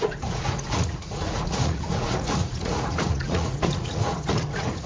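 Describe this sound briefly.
A rubber plunger worked up and down in a sink full of liquid: continuous sloshing and splashing at the drain, broken by many sharp irregular clicks.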